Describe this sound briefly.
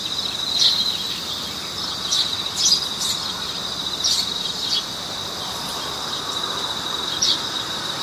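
Crickets chirring in a steady high-pitched drone, with scattered short high chirps and clicks.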